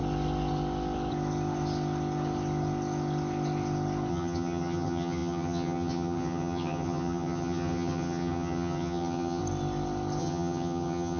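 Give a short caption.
Marine aquarium's water pump running with a steady hum, with water moving and faint scattered ticks over it.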